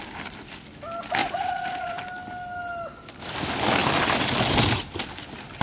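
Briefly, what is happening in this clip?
Fan-palm leaves rustling.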